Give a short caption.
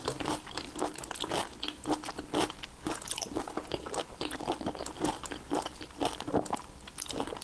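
Close-miked eating of raw shrimp: dense clicks and crackles of shells being bitten and cracked, with wet chewing and sucking at the shrimp.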